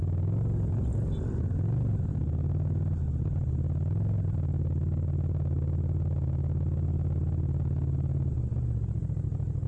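Yamaha MT-07's 689 cc parallel-twin engine running in second gear at low road speed, its deep exhaust note rising and dipping slightly as the throttle is eased on and off.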